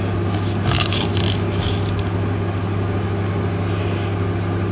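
Brief rustling and scraping about a second in as a cardboard eyeshadow palette is handled, over a steady low hum.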